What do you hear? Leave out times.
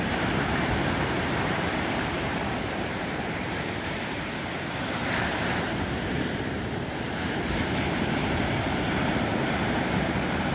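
Atlantic surf breaking and washing up the beach.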